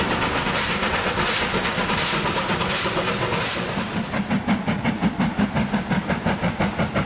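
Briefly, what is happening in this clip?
Steam locomotives working under power, their exhaust chuffing in a rapid, even beat.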